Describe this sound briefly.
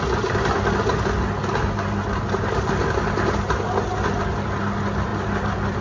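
Electric belt-driven cast-iron size-32 meat grinder running steadily while grinding fish heads and bones, a constant motor hum with small crackling and crunching as the pieces are forced through the auger and plate.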